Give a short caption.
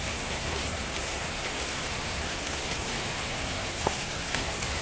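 Rain falling steadily, an even hiss dotted with scattered sharper drop ticks.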